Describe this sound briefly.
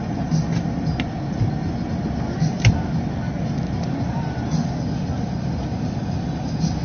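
Steady engine and road noise of a moving vehicle, heard from inside the cabin.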